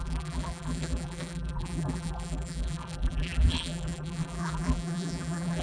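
Outdoor ambience: a steady low rumble with faint bird chirps now and then, and one brief knock about three and a half seconds in.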